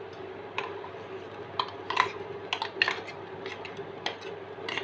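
Metal spoon scraping and tapping against a stainless-steel mixer jar while ground tender-coconut paste is knocked out into a pot of milk: a run of irregular clinks and scrapes, some sharper than others.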